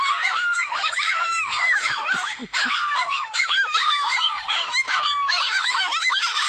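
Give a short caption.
Several dogs barking and yapping without pause at a monitor lizard they have cornered, their high, rapid barks overlapping.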